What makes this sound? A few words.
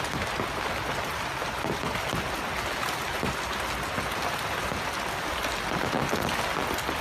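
rain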